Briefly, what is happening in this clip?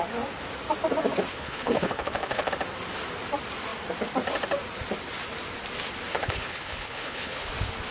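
Chickens clucking quietly in a farmyard.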